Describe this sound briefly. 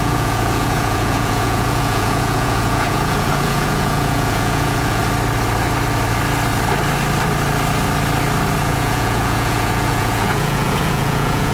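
Esteban multi-purpose chopper-shredder running steadily as it shreds books and bank notes.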